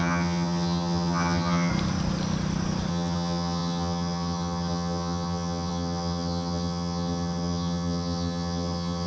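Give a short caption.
FS&S STH-10 outdoor warning siren coasting down after its two-minute alert, a low steady hum as the rotor slowly spins down.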